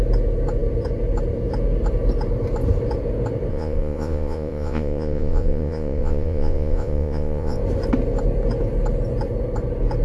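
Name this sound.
turn signal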